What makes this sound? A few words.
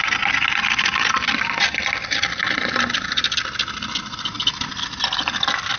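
pop-pop boat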